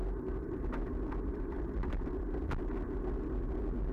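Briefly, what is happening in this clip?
Steady loud rumble of wind on the microphone and the bicycle rolling over a paved path while riding.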